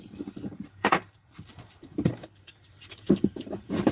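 Steel engraver-vise parts and a T-handle key being handled on a wooden parquet floor: light clicking, then four sharp knocks about a second apart as metal is set down on the wood.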